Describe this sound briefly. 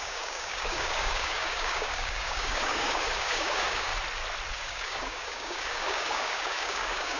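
Sea water washing and lapping in small waves.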